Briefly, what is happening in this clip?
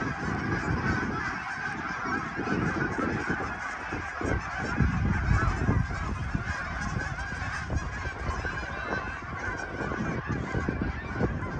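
A large flock of waterfowl calling in flight overhead: a dense, continuous chorus of many overlapping honking calls, over a low rumble.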